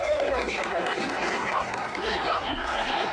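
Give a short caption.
Many voices shouting over one another throughout: the crowd and cornermen yelling during a kickboxing bout. Sharp smacks of kicks and punches landing cut through now and then.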